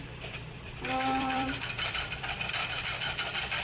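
Water bubbling in a pot on the stove: a crackling hiss that thickens about a second in, over a steady low hum.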